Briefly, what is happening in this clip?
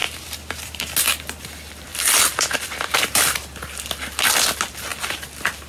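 Paper envelope being torn open and crinkled by hand: irregular crackling and tearing in short bursts.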